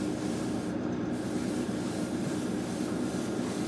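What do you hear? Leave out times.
Steady hiss of a Mr Hobby PS-290 trigger airbrush spraying Mr Hobby Surfacer 1000 primer, with a steady hum underneath.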